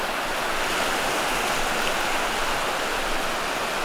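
Small surf waves breaking and washing up a flat sand beach: a steady hiss of water that swells and ebbs.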